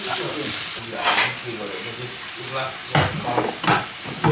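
Vegetables and meat sizzling in a hot wok while a wooden spatula stirs and scrapes them. A few sharp knocks of utensils against the pan come in the second half.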